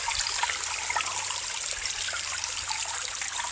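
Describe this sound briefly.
Mountain spring water trickling and splashing in a thin sheet over rock, a steady, fine crackling flow.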